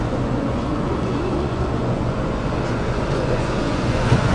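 Steady low rumbling background noise of a street food stall, with no distinct event standing out.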